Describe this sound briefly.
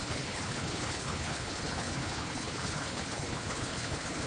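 Steady, unbroken rush of Middle Falls on the Genesee River, a wide waterfall pouring into its gorge.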